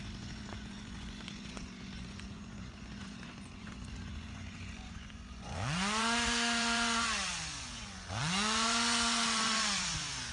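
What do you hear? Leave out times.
Two-stroke chainsaw being used to cut down trees: after a faint steady background.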